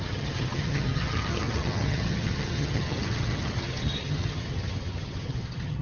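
Old water poured out of a plastic water lily tub in a steady gush, splashing onto the soil below. The pour tails off at the very end.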